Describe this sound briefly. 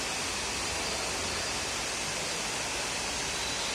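Steady, even rushing background noise with a faint high steady tone running through it. Nothing from the sloth itself is heard.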